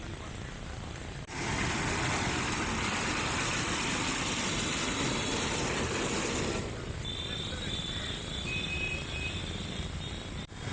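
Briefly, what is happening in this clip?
Outdoor street ambience of traffic and background voices, in several short segments that change abruptly.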